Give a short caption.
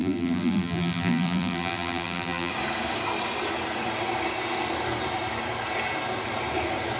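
Sound-design soundtrack of a projection artwork.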